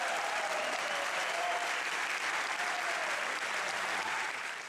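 Theatre audience applauding, with a few voices calling out over the clapping. It cuts off sharply at the end.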